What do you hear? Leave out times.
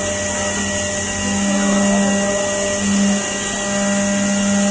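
CNC vertical milling machine cutting a 6061-T6 aluminium part under flood coolant.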